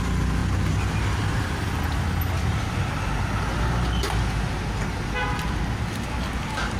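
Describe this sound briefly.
Road traffic running past: a steady low rumble of cars and motorbikes.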